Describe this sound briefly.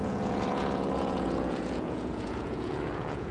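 Radial-engined warbirds (T-6 Texans and BT-13 Valiants modified to look like Japanese Zeros, Kates and a Val) make low passes one after another.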